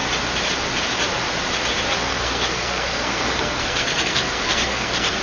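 A pen writing on a sheet of paper: faint, short strokes in quick clusters, with brief pauses between words.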